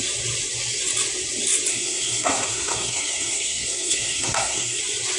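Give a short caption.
Pot of water heating on a gas burner, close to the boil: a faint steady hiss with a few small ticks and pops scattered through.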